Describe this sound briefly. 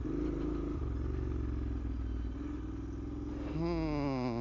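Royal Enfield 650 parallel-twin motorcycle running along a rough dirt track at steady revs.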